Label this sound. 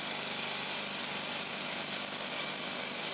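machine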